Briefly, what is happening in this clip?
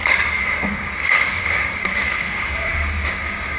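Skate blades on rink ice: steady swishing strides with three sharp scrapes.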